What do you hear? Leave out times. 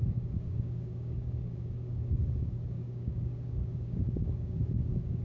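Thunderstorm ambience: irregular low rumbles and short thumps over a steady low hum.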